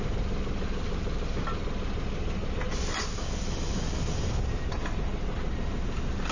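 Steady rumbling hiss from a ramen stall's cooking setup. A few sharp clinks of bowls and utensils cut across it, the loudest about halfway through and near the end.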